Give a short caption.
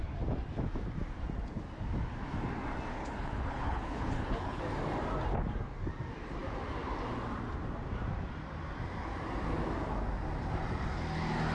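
Street traffic heard from a moving bicycle.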